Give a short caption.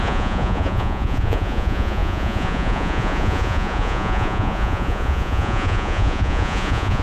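A car driving on wet roads in the rain: a steady low rumble with the hiss of tyres on wet tarmac.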